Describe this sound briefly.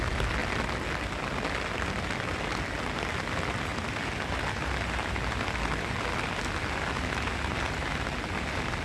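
Steady rain falling on paved streets and pavements, an even hiss.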